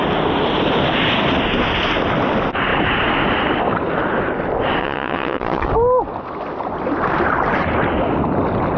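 Wind buffeting the microphone over breaking surf: a loud, steady rushing noise, with a short pitched call about six seconds in.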